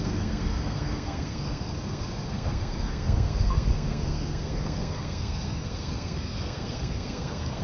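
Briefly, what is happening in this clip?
Night insects chirring.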